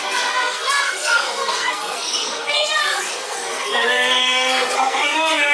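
A large crowd of young children chattering and calling out all at once, with one voice rising above the rest about two-thirds of the way through.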